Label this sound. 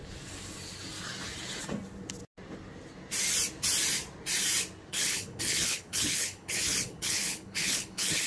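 paint spray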